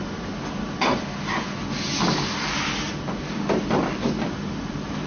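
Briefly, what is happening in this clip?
A large card poster being handled and pressed against an aluminium panel.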